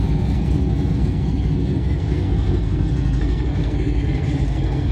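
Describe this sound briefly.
Car engine running with a loud, steady low rumble.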